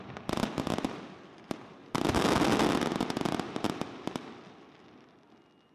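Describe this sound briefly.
Aerial fireworks shells bursting overhead. A few single bangs lead into dense, rolling volleys of overlapping bursts.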